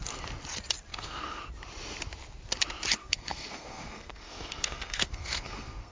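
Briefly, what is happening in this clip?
Hunting gear being handled close to the microphone: rustling and scraping with scattered sharp clicks as the shell belt, shotgun and sling are moved about, over a steady low rumble.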